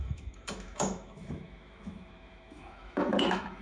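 Metal clunks and knocks as a lathe chuck is worked loose and handled on the spindle, with a louder metallic clank that rings briefly about three seconds in.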